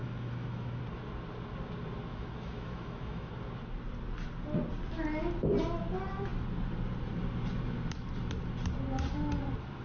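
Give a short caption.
Shop sounds of clamping a hickory panel glue-up: boards and bar clamps handled with scattered clicks and knocks.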